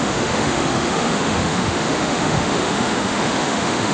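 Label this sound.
floodwater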